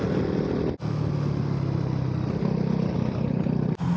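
Motorcycle engine running steadily at road speed under wind noise, as heard from a camera mounted on the bike. The sound drops out for an instant about a second in, then carries on.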